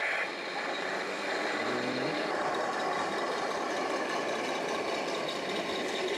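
1/16-scale RC tanks running: a steady mechanical clatter of gears and tracks, with a short rising motor whine about one and a half seconds in.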